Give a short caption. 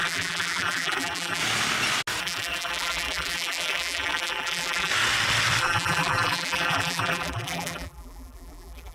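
HO scale model steam locomotive and its train running along the track, giving a steady mechanical running noise that swells and fades as it passes.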